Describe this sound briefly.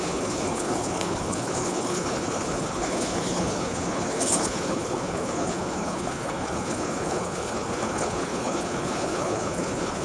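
Steady motor vehicle engine and road noise, with no distinct events.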